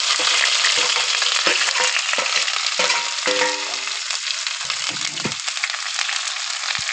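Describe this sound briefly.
Sliced onions frying in hot oil with whole cumin in a nonstick wok, sizzling just after going in, while a steel spoon stirs them with scattered scrapes and knocks against the pan.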